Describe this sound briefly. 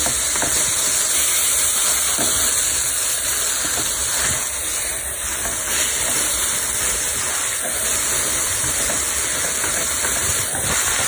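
Kelp noodles sizzling in a hot pan as they are stir-fried with a plastic spoon, with a tablespoon of water just added.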